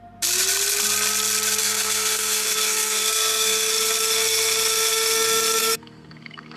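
Electric coffee grinder grinding roasted coffee beans for about five and a half seconds. The motor's whine rises briefly as it spins up, then holds steady under the loud grinding noise, and it cuts off suddenly when the button is released.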